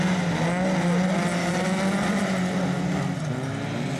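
Engines of several folkrace cars running hard through a dirt-track corner, their notes rising and falling as they rev, over a steady low engine drone.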